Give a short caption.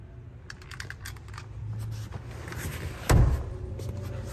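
Handling noise in a car's rear cabin: a run of small clicks.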